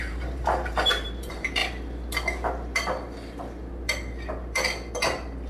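Metal fork mashing avocado against the side of a glass bowl: irregular clinks and scrapes of the tines on glass, the loudest a little after four and five seconds in.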